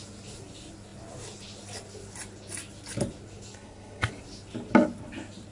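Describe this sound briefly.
Kitchen scissors snipping through raw salmon: soft cutting ticks with four sharp clicks at irregular intervals as the blades close.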